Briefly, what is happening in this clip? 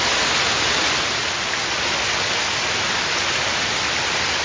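Water-wall fountain.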